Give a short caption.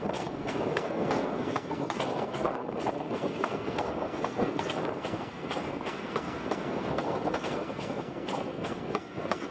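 Railway passenger coaches rolling past slowly, their wheels clacking over rail joints and pointwork in a fast, uneven run of clicks.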